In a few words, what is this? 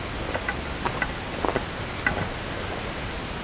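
ambience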